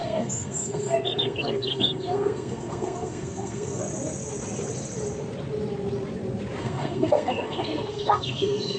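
Bird calls in the background: short high chirps and a steady high trill partway through. Two light taps come late on.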